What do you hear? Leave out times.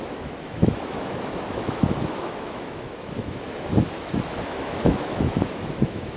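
Sea waves breaking and washing up the beach under strong wind, with the wind buffeting the microphone in a few sharp low thumps.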